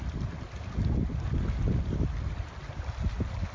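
Shallow, fast river running over a rippling riffle, with wind buffeting the microphone in uneven low gusts.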